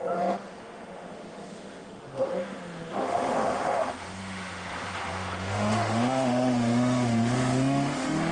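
BMW E30 rally car's engine revving hard on a gravel stage. Its pitch climbs and dips with the throttle as it drives through the bend, and it gets louder about three seconds in and stays loud through the second half.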